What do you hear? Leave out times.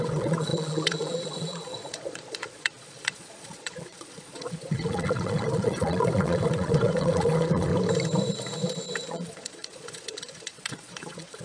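A scuba diver breathing through a regulator underwater.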